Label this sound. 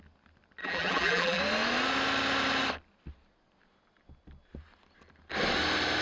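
power drill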